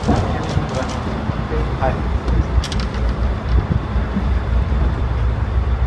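A few short spoken words among people walking, over a steady low rumble, with scattered light clicks and taps.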